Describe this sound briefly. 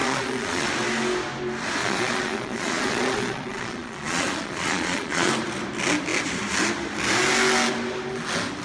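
Monster truck's supercharged V8 revving hard and repeatedly, its note climbing and dropping with each burst of throttle during a freestyle run.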